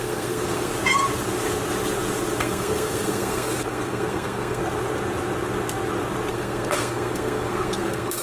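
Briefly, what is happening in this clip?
Egg and diced vegetables sizzling steadily in a nonstick wok while a wooden spatula stirs and scrapes through them, with scattered clicks of the spatula against the pan.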